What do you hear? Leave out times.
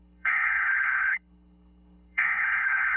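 Emergency Alert System SAME header data burst on a NOAA Weather Radio broadcast.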